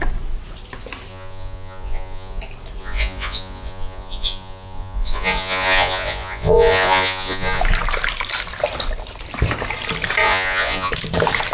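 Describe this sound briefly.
Water splashing and dripping in a bowl, with dishes clinking, in a string of short, separate handling sounds with pauses between them.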